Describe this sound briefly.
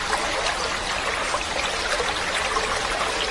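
Water trickling and splashing steadily from a bamboo fountain spout into a pool, a continuous fine patter of small splashes.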